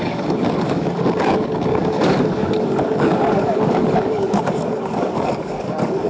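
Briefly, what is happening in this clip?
Wind buffeting the camera microphone, a dense rumbling hiss, with scattered crunches of gumboots on the frozen river's snow and ice.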